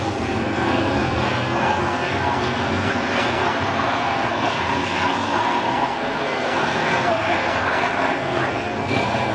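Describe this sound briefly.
A field of dirt modified race cars running at speed around the oval, their V8 engines loud and continuous, with engine notes rising and falling as cars pass and get on and off the throttle.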